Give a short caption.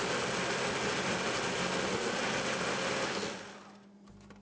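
Countertop blender motor running steadily while blending a banana custard.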